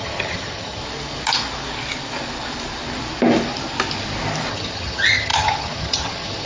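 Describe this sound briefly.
Batter fritters frying in hot fat in an aluminium pot over low heat: a steady sizzle with scattered sharp pops and clicks.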